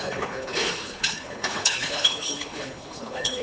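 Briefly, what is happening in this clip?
A metal spoon and ceramic plates and bowl clinking and scraping as food is dished out and plates are set down on a table, in many short, irregular clinks.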